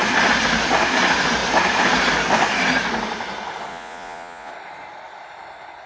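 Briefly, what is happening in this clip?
Express passenger train passing at speed.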